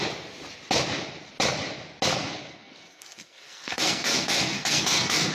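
Rifle gunfire: four single shots in the first two seconds or so, then a quick string of about seven shots starting about four seconds in, each shot trailing off in an echo.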